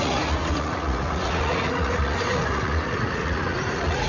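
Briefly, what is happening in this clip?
Electric motors and geared drivetrains of 1/10-scale RC crawlers whining as they drive through a shallow creek, the pitch rising and falling with the throttle, with water sloshing and occasional clicks of tyres and chassis on rock.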